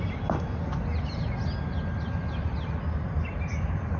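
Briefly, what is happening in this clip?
A cricket bat striking a leather cricket ball in net practice: a few quick knocks.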